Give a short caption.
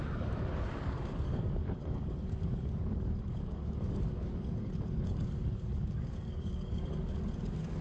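Steady wind rush over the microphone with road and engine rumble from a moving vehicle riding along a road.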